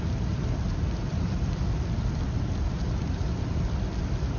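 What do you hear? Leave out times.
Thunderstorm.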